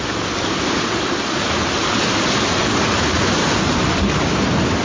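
Ocean surf washing in around shoreline rocks, a steady rush that swells louder through the middle as a wave surges in.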